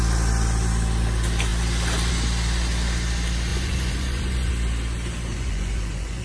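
A steady low engine hum that slowly fades.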